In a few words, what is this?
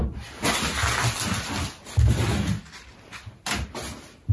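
board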